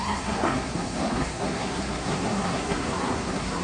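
Narrow-gauge steam train drawing in slowly on the next track beside a standing steam locomotive: a steady rumble and hiss of locomotive and carriages.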